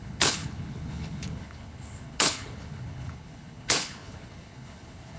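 Weihrauch HW40 (Beeman P3) 5.5 mm air pistol fired four times, about one and a half to two seconds apart: four sharp cracks, each with a short ring.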